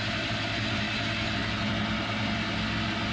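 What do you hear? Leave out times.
Two-stroke personal watercraft engine idling steadily while it is flushed with a garden hose after a saltwater ride, with water splashing out of the jet pump onto concrete.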